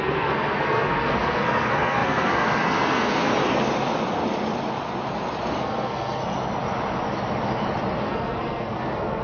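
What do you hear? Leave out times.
Boeing 747-8 freighter's four GEnx jet engines at high power as the airliner passes low and climbs away.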